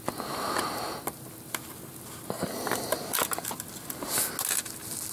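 Small screwdriver clicking and scraping on the screws in a transistor radio's plastic case and circuit board: scattered light clicks, the sharpest about three and a half seconds in.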